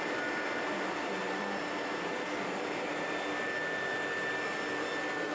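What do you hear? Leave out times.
Rainbow water-filter vacuum cleaner running with a steady whirring hum.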